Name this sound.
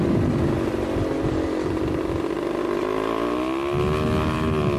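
engine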